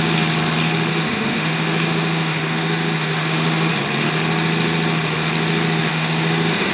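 Diesel injection pump test bench driving a six-cylinder in-line Mercedes injection pump during a calibration test. It gives a steady mechanical hum whose pitch dips briefly about three times.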